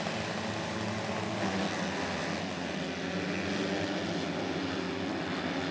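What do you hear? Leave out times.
A field of motocross bikes running together, engines revving hard and accelerating as a pack, with the engine notes rising and falling again and again through throttle changes and gear shifts.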